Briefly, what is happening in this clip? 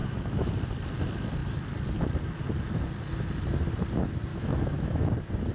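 Wind buffeting the microphone over a steady low rumble from a moving vehicle.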